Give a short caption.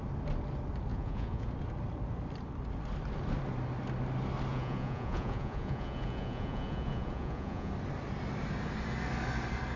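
Car engine and city traffic recorded from a moving car: a steady low engine hum that shifts in pitch as the car speeds up and slows, with other vehicles passing.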